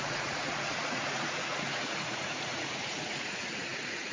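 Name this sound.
rushing noise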